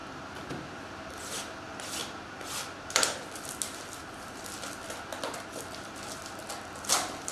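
Cellophane shrink wrap on a trading card box being slit with a box cutter and torn off: a run of crinkles and rips, the loudest two about three seconds in and near the end, over a steady background hum.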